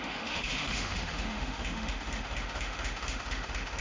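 A restored 1992 Escort 335 tractor's two-cylinder diesel engine with a Bosch inline injection pump starts up suddenly and settles into an even running beat. It runs clean, with no extra noises.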